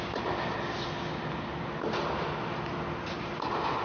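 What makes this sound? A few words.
tennis ball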